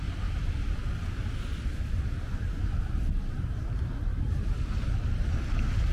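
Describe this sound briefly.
Wind buffeting the microphone in a gusty low rumble, over the hiss of small waves washing onto a sandy beach.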